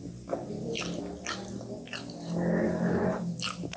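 Close-miked chewing of coconut tart, with small sharp mouth clicks scattered through it; the chewing is densest and loudest about two and a half to three seconds in.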